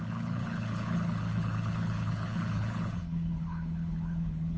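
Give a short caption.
Lamborghini Aventador's V12 engine on a cold start.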